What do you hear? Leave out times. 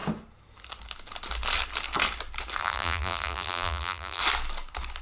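A few knocks and scrapes.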